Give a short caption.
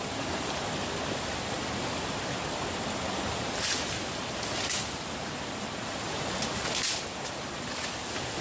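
Steady rush of a rocky forest stream.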